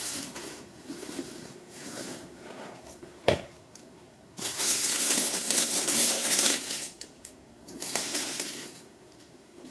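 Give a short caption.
Tissue paper crinkling and rustling in several bursts as it is folded back from a cardboard shoebox.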